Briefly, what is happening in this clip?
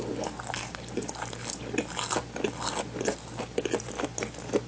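Close-miked crunching and chewing of toasted sandwich bread filled with mozzarella: crisp bites and chews packed close together.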